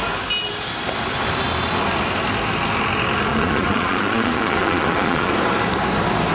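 Steady city street traffic: motor vehicles running and passing, a city bus among them.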